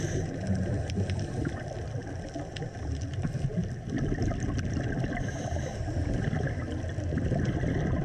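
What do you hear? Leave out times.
Steady, muffled underwater rumble.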